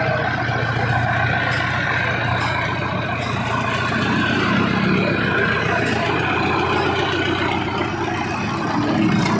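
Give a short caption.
Sonalika 750 DI tractor's diesel engine running steadily as the tractor drives with its front loader.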